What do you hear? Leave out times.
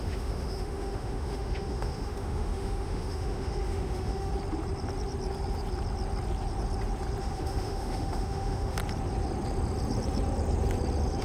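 Insects chirping in a steady, finely pulsing high chorus over a low outdoor rumble and a faint steady hum, with a few light clicks.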